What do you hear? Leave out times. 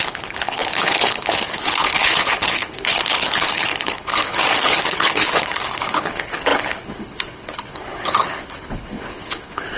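Packaging crinkling and rustling in irregular bursts with small clicks as a boxed model locomotive is unwrapped and handled.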